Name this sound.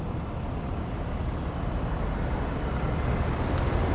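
motorcycle engine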